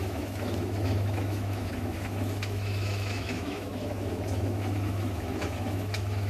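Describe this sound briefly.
Homemade mini cement mixer, a blue plastic drum turned by an electric motor, running steadily with a low hum while the drum is tilted to empty its cement mix into a wheelbarrow.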